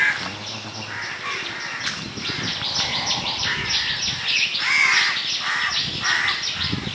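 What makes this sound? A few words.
crow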